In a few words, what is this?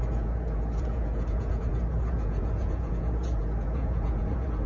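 scissors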